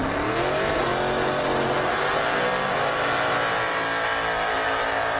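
Drag race car's engine revving up over about a second, then held high and steady as the car does a burnout, spinning its rear tires to heat them before the launch. It cuts off suddenly at the end.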